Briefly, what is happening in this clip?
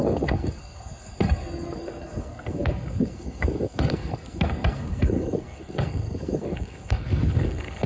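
Fireworks display.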